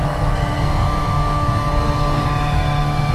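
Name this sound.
RC helicopter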